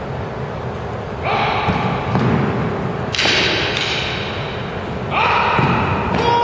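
Paired iaido kata with wooden practice swords: thumps and sharp knocks of feet and swords on a wooden sports-hall floor, in loud bursts about two seconds apart, mixed with short shouted cries and ringing in the hall.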